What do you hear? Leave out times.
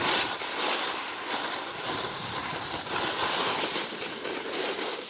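Snowboard sliding and scraping down a snowy slope: a continuous rushing noise that swells and eases.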